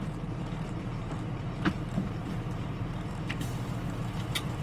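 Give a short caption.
Bus engine running with a steady low hum, heard from inside the passenger cabin, with a few sharp clicks and knocks.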